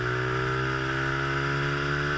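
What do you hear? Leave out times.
Small single-cylinder engine of a vintage 200cc-class three-wheeler ATC at racing speed, heard close up from the machine: the revs climb steadily down each straight.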